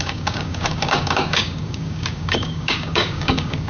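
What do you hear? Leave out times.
Irregular small clicks, taps and scrapes of a pry tool working against a laptop's plastic bottom case as the rear rubber feet are pried off. A faint steady low hum runs underneath.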